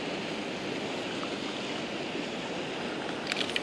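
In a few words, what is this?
spillway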